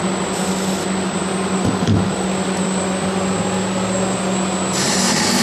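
Homemade CNC mill's spindle spinning aluminum bar stock for lathe turning, a steady hum with a constant high whine, and one short click about two seconds in. About five seconds in the turning tool starts cutting, and a louder hiss of cutting and flying chips builds up.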